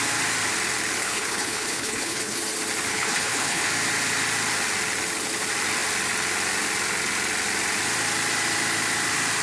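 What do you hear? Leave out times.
Inline-six LEGO vacuum engine running at speed on a vacuum cleaner's suction, hose straight on the intake with no throttle: a steady rushing hum of the vacuum cleaner and the spinning engine.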